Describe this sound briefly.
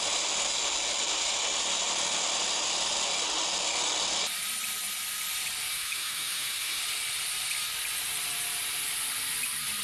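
An electric power tool running and working wood, a steady loud whirring grind.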